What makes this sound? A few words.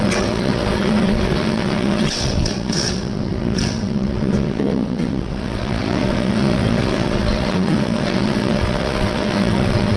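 hammer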